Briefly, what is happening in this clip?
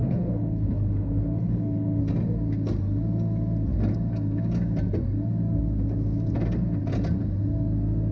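Cat mini excavator's diesel engine running steadily under load, heard from inside the cab.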